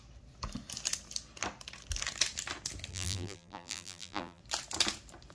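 Foil wrapper of a Pokémon trading card booster pack crinkling in irregular crackles as it is handled and pulled open.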